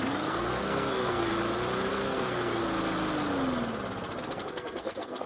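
Single-cylinder lawn mower engine, a 3.75 hp push-mower motor, running on straight rubbing alcohol just after starting. It speeds up in the first second, holds, then slows from about three seconds in and runs more unevenly toward the end.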